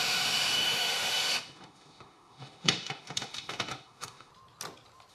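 Cordless drill-driver spinning up with a rising whine and running steadily for just under two seconds as it backs out a screw holding a thermostat's plastic base plate to the wall, then stopping. About a second later come scattered light clicks and taps as the plastic plate is pulled off the wall and the wires are fed through it.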